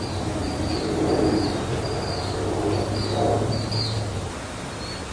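Motor oil gurgling from a plastic jug as it is poured into a new spin-on oil filter, swelling twice. A bird chirps about twice a second throughout, over a low steady hum.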